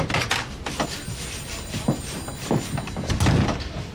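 Office door being handled and shut: a few light knocks and clicks, then one heavier thump about three seconds in.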